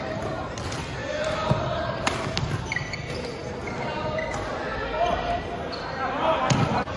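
Doubles badminton rally: several sharp racket hits on the shuttlecock, spaced irregularly, echoing in a large gym hall.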